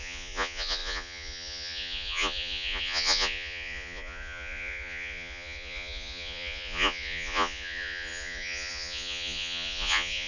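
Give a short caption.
Small forest songbirds singing in high, repeated trills, with short clicks scattered through, over a steady background hiss.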